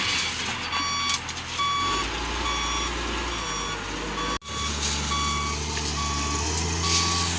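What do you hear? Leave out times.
Caterpillar 938G wheel loader's diesel engine running as the machine works.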